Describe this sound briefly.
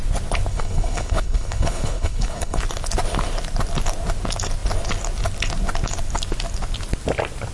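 Close-miked chewing of a mouthful of cream-filled sandwich cookie, a dense run of small crunches and wet mouth clicks.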